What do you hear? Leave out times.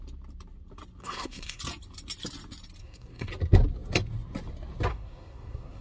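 A bunch of car keys jangling and clinking as they are handled.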